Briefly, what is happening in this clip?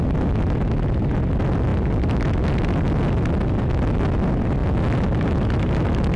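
Honda NC700 motorcycle being ridden on a gravel road: the steady, low rumble of its parallel-twin engine mixed with wind noise on the helmet-mounted microphone.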